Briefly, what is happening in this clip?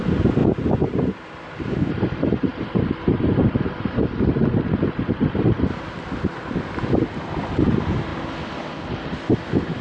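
Wind buffeting the microphone in irregular gusts over a faint, steady machine hum.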